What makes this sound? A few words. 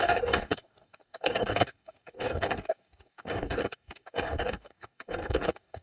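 scraping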